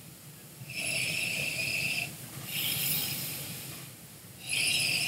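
Three faint, slow sniffs through the nose, each about a second and a half long with short gaps between, as a man noses a glass of whisky.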